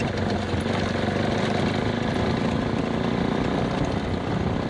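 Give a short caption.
Adventure motorcycle riding along a gravel road, the engine note mixed with wind and tyre rush on the bike-mounted microphone.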